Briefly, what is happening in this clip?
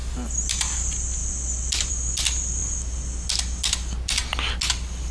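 Typing on a computer keyboard: about a dozen separate key clicks at an uneven pace as a word is typed.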